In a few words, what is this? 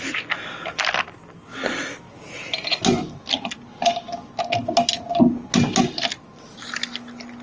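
impact wrench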